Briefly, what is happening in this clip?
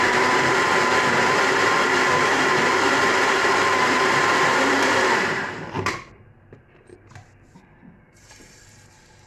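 Countertop electric blender blending liquid jameed (rehydrated dried yogurt). A few knocks as the jug is set on its base.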